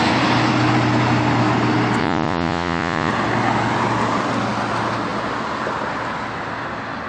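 A Shacman dump truck passing on the road, its diesel engine hum and tyre noise loud at first and fading away steadily. The engine hum dies out a little past halfway.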